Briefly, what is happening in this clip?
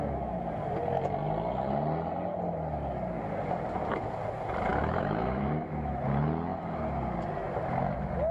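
Off-road 4x4's engine revving up and down repeatedly as it drives through a deep muddy water pit, with the churning of water and mud under it.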